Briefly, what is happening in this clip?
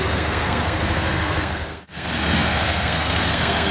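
Handheld cordless drill boring into a steel square tube, its motor whine wavering under load, over a loud steady rushing noise of shop machinery.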